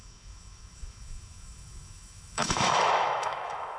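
A single shot from a Taurus G3C 9mm pistol firing a 115-grain full metal jacket round, about two and a half seconds in, followed by a rolling echo that fades over about a second and a half.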